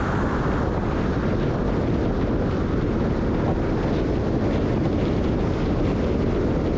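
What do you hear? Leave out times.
Car driving on the road.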